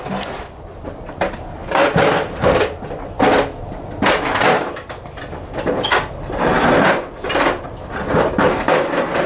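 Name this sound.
toys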